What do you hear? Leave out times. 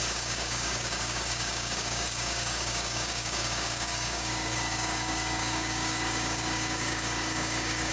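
Makita MAC320Q 3-gallon, 1.5 hp oil-free Quiet Series air compressor running steadily with an even, rapid pumping pulse.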